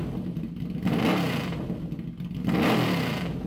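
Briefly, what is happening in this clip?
Yamaha V-Max V4 engine idling steadily through a Voodoo aftermarket slip-on exhaust.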